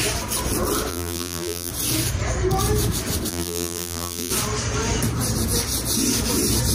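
A mini paint roller rolling back and forth over wet paint on a flat cabinet door: a soft rubbing that swells and fades with each uneven stroke.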